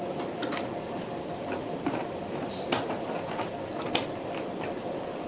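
Someone drinking water during a pause: scattered small clicks and taps of the water vessel being handled, the sharpest about two and a half and three and a half seconds in, over a steady room hum.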